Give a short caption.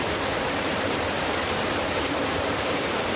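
Steady rushing of running water, like a stream, whose loudness and tone jump abruptly several times.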